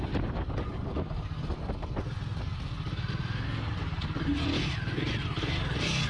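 Royal Enfield 450's liquid-cooled single-cylinder engine running steadily under way, a continuous low rumble.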